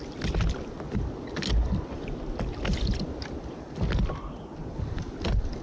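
Small waves lapping and slapping against an inflatable boat's hull, heard as irregular sharp knocks and clicks over a low steady wash.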